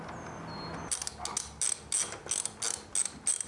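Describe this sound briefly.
Hand ratchet clicking as it drives in the hex bolts that fix the handlebar riser base to the motorcycle's top triple clamp.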